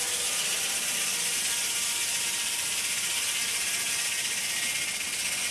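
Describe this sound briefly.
Large circular head saw of a carriage sawmill cutting lengthwise through a log.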